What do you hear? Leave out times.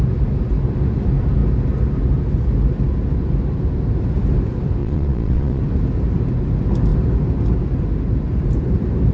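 Steady low road noise of a car cruising on a concrete toll road, heard from inside the car: tyre rumble on the concrete with engine hum.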